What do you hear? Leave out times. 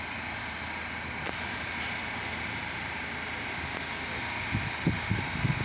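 Subway train running with a steady rumble.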